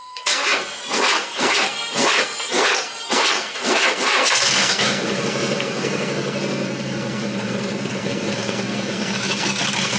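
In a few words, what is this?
truck engine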